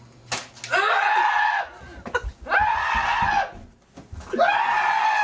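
Three loud, high-pitched screams, each about a second long, rising and falling in pitch, one after another.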